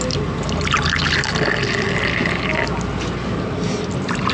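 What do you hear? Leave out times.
Milky tea poured from a stainless steel jug into ceramic cups, a trickling stream filling the cups in two spells.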